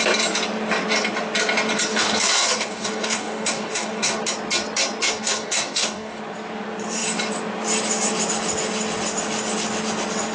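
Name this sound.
wire brush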